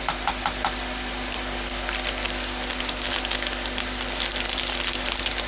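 A thin metal spatula tapped about seven times in quick succession against the rim of a plastic measuring beaker, knocking off fine plum-pit exfoliant powder, followed by fainter scattered ticks. A steady low hum underneath.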